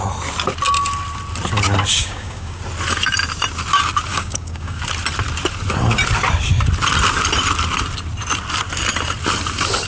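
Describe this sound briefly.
Dumpster contents being rummaged through: scattered clinks, rattles and crinkles of boxes and store goods being moved about, with gusts of wind buffeting the microphone now and then.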